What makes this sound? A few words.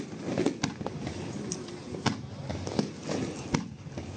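fireworks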